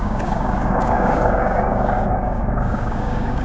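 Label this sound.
engine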